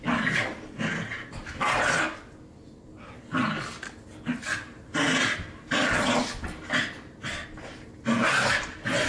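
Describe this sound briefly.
Two puppies play-fighting, growling and barking in short irregular bursts all through.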